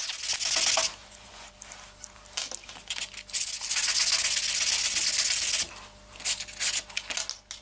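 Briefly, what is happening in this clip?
Small turned wooden beads being sanded by hand on a sheet of sandpaper.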